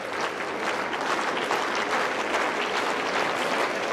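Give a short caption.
Tennis crowd applauding a point: steady, dense clapping.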